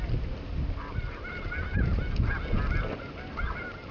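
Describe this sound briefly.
Snow geese calling, many short high-pitched honks overlapping in a steady chatter, over a low rumble.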